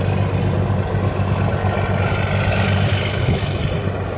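Boat engine running with a steady low hum, over a steady rush of water.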